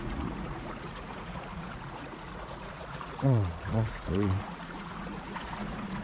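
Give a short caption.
A small, shallow moorland stream trickling over stones.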